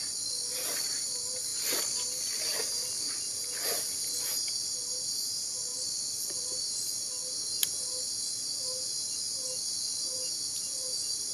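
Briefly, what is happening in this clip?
Steady high-pitched chorus of crickets and other night insects.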